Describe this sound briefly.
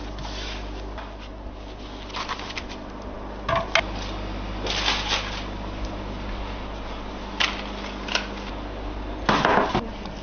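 Kitchen work sounds: scattered knocks and clatter of utensils, trays and a knife on a wooden cutting board as brisket is sliced and sides are served, over a steady low hum.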